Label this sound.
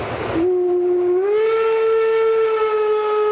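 steam whistle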